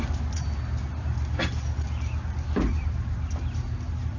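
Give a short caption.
Light jingling and a few short clicks from a dog's collar and harness as it creeps forward, over a steady low outdoor rumble.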